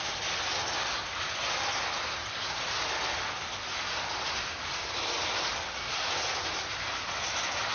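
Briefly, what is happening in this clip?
Siemens Smartron electric locomotive going by under power with a container freight train, a steady hum with wheels rumbling on the rails.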